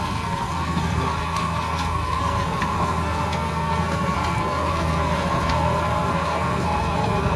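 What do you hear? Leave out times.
Massey Ferguson 8S.265 tractor's six-cylinder diesel running steadily under load as it pulls a levelling cultivator through ploughed soil, heard through the open cab window, with a few faint ticks.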